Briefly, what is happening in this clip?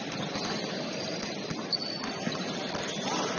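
Basketball game play on an indoor court: sneakers squeaking in short high chirps and the ball bouncing over the steady noise of the gym.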